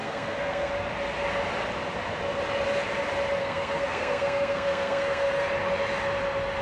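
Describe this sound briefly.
Airbus A320neo's Pratt & Whitney PW1100G geared turbofan engines running at low power as the airliner rolls along the runway after landing: a steady high whine over a rushing engine noise.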